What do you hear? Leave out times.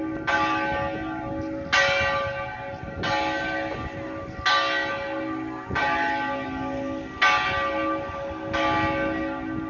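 A single church bell, bell I of the cathedral's ring of four, rung for the hour of None.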